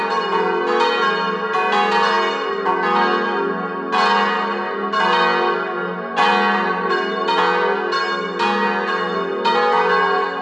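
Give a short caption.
Full peal of four church bells tuned to a G-flat major diatonic scale, cast by Giovanni Colbacchini of Trento in 1925 and 1931, all swinging together, their strikes overlapping at several pitches in a continuous, uneven stream.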